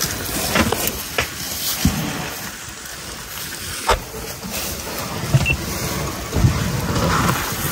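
Elephants feeding at close range: faint rustling with scattered snaps and clicks of dry vegetation, the sharpest about three and a half seconds in. Three short high peeps come near the end.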